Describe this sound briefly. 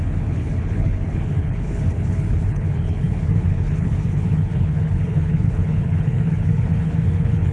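John Deere S690 combine heard from inside its cab while harvesting wheat and unloading on the go: a steady low rumble from the engine and the threshing machinery, with a faint steady hum above it.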